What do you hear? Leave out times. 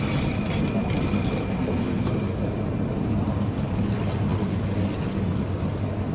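Rhaetian Railway Capricorn electric multiple-unit train moving slowly past, a steady mechanical hum of its motors and equipment under a rolling hiss, with a faint high whine that comes and goes.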